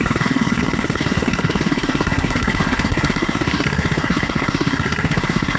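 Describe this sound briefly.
Kohler Magnum 8 single-cylinder engine on a Troy-Bilt rototiller starting cold on choke: a few cranking strokes.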